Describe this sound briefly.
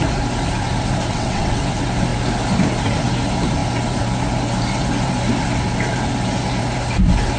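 Steady low machine hum under scattered knocks and taps of a knife and fish being worked on a cutting board.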